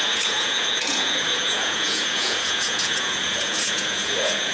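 Scissors snipping green chillies, with one sharp snip about a second in and a few fainter clicks, over a steady high-pitched chirring of insects.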